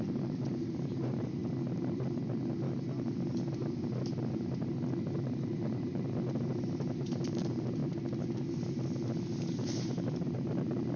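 Jet airliner cabin noise heard at a window seat: a steady, loud drone of engines and airflow in flight on the approach.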